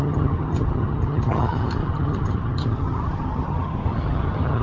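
Steady low outdoor rumble with a few faint, sharp clicks scattered through it.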